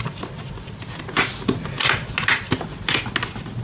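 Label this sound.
DVD case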